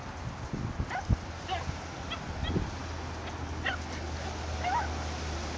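Small dogs yipping in play, about six short high yips spread over several seconds, over a steady low wind rumble on the microphone.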